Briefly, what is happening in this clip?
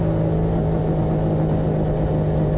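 Motorcycle engine running under way, its pitch changing in steps as the revs rise and fall.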